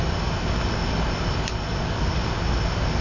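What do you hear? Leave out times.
Steady low rumble of wind buffeting a laptop webcam microphone.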